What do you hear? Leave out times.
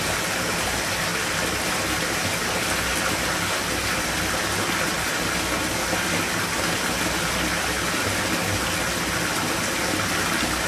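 Bathtub filling from the tap: water pouring steadily into the tub with an even, unbroken rush.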